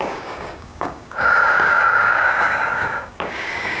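A woman breathing out hard from exertion: one long, breathy exhale of about two seconds with a slight whistle, starting about one and a half seconds in. A few faint taps come before and after it.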